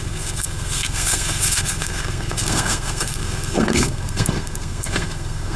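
Footsteps crunching through snow, irregular and coming closer, with one louder crunch about three and a half seconds in, over a steady low hum.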